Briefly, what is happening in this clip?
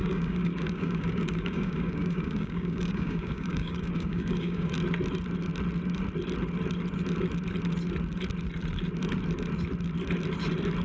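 Steady rush of wind and road noise picked up by a GoPro mounted on a road bike while riding, with a constant low hum and many small rattling ticks.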